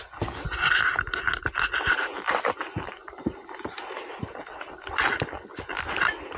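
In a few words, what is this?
footsteps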